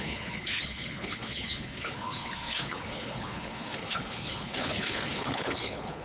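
Soft, low calls of caged birds, with a few short clicks and knocks and a louder scuffling noise about four and a half seconds in.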